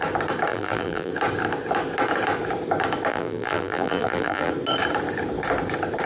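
Metal teaspoon stirring a gritty sugar-and-honey mixture in a ceramic bowl, scraping and clinking against the bowl in quick, irregular clicks.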